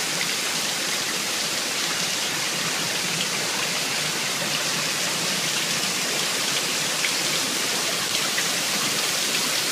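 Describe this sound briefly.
Steady, soft hiss of a thin waterfall spilling and splashing down a rock face, with a few faint drip-like ticks.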